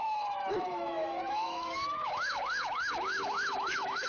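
An emergency vehicle's siren winds slowly down in a long wail, then about two seconds in switches to a fast yelp of two to three rises a second. A German Shepherd howls along with it.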